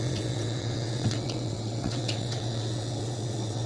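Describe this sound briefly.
Steady low electrical hum.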